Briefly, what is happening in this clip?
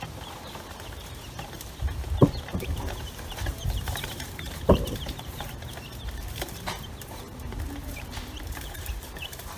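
Chicks and ducklings peeping faintly and scattered, with light ticks of beaks pecking feed in a metal bowl. A few low thumps stand out.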